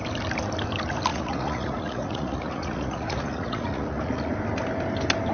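Water trickling and splashing in the wash of a small inflatable boat driven by a Fisher 55 electric trolling motor, over a steady low hum. A few sharp ticks sound through it.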